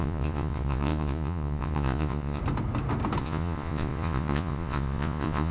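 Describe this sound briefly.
Steady low rumble of road vehicles, with frequent sharp irregular clicks over it.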